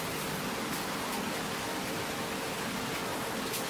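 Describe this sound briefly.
Xerox Phaser 6000 colour printer running a print job: its motors give a steady hum.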